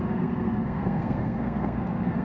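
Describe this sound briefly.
N700A Shinkansen train running at speed, heard inside its vestibule deck: a steady rumble with faint whining tones that slowly fall in pitch, and scattered light clicks.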